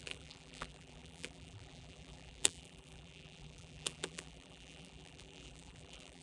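Fishing rod and reel handling noise: a scattering of about seven sharp clicks and taps, the loudest about two and a half seconds in and two in quick succession around four seconds, over a steady low rumble.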